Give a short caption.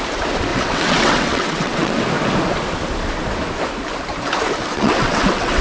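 Wind and sea noise aboard a sailboat running under spinnaker: a steady rush of wind and waves.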